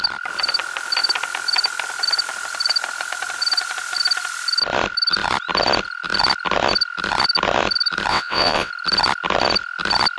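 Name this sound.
croaking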